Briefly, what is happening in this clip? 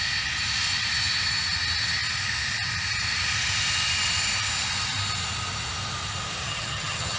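A BAe 146-300's four Lycoming ALF502 turbofans whining steadily at taxi power as the jet taxis past.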